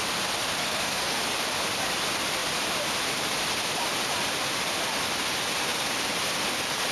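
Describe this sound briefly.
Steady rushing of the Potomac River's whitewater rapids at Great Falls, running high.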